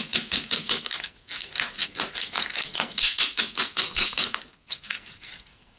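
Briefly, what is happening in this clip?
Foil wrapper of a Kinder Surprise chocolate egg crinkling and tearing as it is peeled off by hand. It comes in bursts.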